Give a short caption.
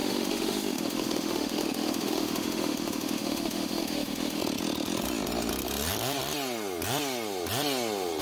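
Ported Stihl 046 two-stroke chainsaw running hard at a log round.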